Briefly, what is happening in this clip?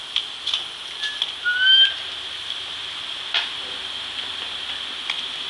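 Water jet from a pop-up garden sprinkler hissing steadily and spattering as a puppy paws and snaps at it.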